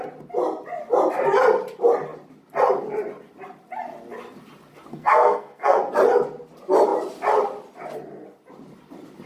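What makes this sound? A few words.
dog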